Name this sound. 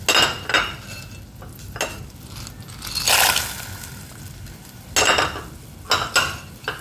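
pouring pasta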